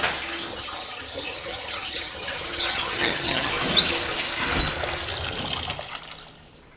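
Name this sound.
shower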